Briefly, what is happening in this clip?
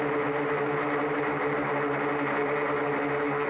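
Octocopter's eight electric motors and propellers running steadily in flight, heard close up from the craft itself: a loud, even hum made of several steady tones with a rushing buzz above.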